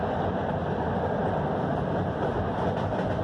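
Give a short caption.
Train running along the line, heard from inside the carriage as a steady rumble of wheels and running gear.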